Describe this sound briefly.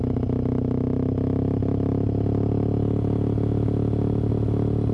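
Yamaha R15 V3's 155 cc single-cylinder engine through an aftermarket LeoVince GP Corsa exhaust, revved with the bike standing still.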